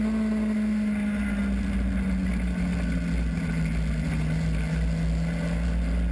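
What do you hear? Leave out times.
Hobby stock race car's engine heard from inside the cockpit at racing speed.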